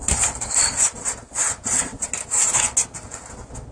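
Foil trading-card booster pack being torn open and the cards slid out: a run of faint crinkles and rustles.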